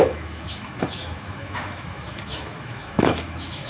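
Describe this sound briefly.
A few sharp knocks and bumps.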